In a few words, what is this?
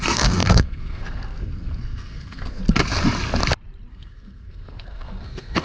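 splash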